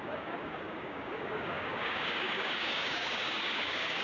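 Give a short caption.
Heavy rain pouring steadily.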